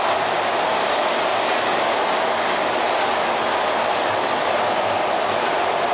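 Kawasaki C151 electric metro train heard from inside the car, running through a tunnel: a steady, loud rumble of wheels on rail and running gear.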